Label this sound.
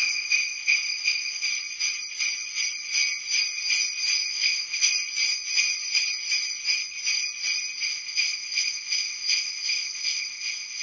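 sleigh bells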